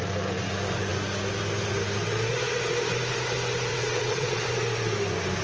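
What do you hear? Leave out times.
ATV engines idling steadily, with a higher note drifting slightly up and down and the low tone shifting a couple of times.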